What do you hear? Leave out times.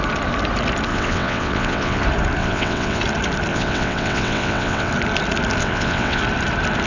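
Steady trickling of water, with a few faint clicks scattered through it.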